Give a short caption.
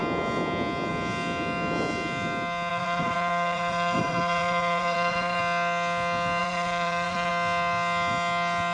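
ACA Allertor 125 outdoor warning siren with 9- and 12-port rotors, sounding a steady two-note dual-tone chord for its full alert signal.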